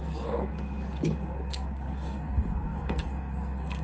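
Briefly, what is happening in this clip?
Eating sounds: a metal fork clicking and scraping against a ceramic plate while instant noodles are picked up, with chewing.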